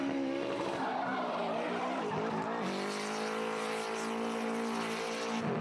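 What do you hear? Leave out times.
Nissan S13 drift car's engine revving hard through a drift, its pitch rising and falling with the throttle, with tyres skidding on the asphalt.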